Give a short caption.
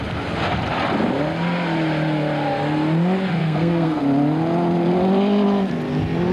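Rally car engines revving hard as the cars race past one after another on a loose gravel track, the pitch climbing and dropping repeatedly with gear changes and lifts. A steady hiss of tyres on loose surface runs under the engines.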